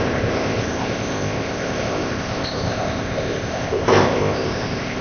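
Radio-controlled touring cars racing round a carpet track, the high whine of their motors rising and falling over the hall's steady background noise. A single sharp knock about four seconds in.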